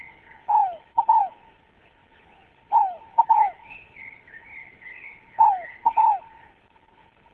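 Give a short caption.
Scaled dove (rolinha fogo-apagou) calling.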